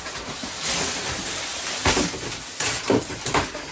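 Cardboard shipping box being handled and cut open with a knife: a few short scrapes and knocks, the sharpest about three seconds in.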